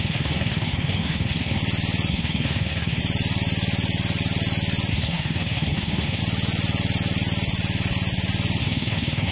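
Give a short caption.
Small engine-driven water pump running steadily, its engine hum under the hiss of water rushing out as the pond is pumped down.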